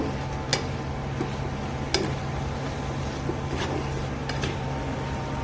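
A metal spatula knocking and scraping against a nonstick wok while stir-frying vegetables: a few sharp clicks, the loudest about one and two seconds in, over a steady low hum.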